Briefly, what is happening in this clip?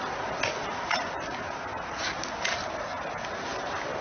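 A hand tool striking the trunk of a windthrown pine: a handful of sharp, irregular knocks, two of them louder with a slight metallic ring.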